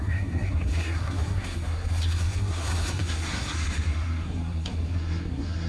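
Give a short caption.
Pickup truck engine idling: a steady low rumble with a faint hum over it.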